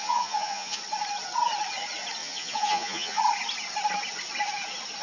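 A bird calling a short note over and over, about two a second, over a steady high buzz of insects; one sharp click near the end.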